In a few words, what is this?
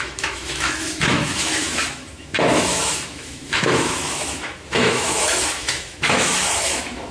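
scrubbing brush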